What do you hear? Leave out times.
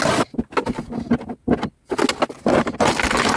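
Hands handling the clear plastic packaging of a boxed action figure as the figure is taken out.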